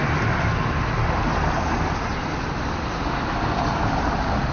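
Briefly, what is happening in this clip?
Steady rain with a constant rushing hiss and a low rumble underneath.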